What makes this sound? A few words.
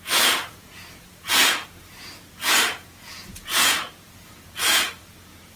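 breathing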